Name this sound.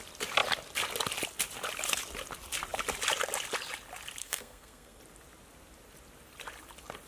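mud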